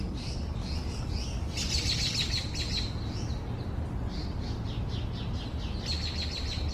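House sparrows chirping over and over, with two louder bursts of fast chatter, about one and a half seconds in and again later on.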